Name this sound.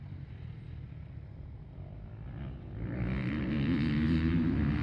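motorcycle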